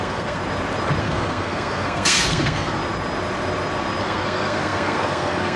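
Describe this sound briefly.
Steady running noise of container-crane machinery.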